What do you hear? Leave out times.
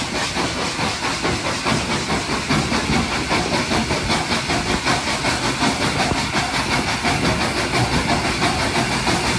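Austerity 0-6-0 saddle tank steam locomotive starting a train.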